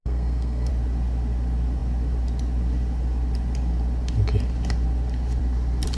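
Steady low electrical hum in the background of a voice-over microphone, starting abruptly a moment in, with a few faint clicks scattered over it.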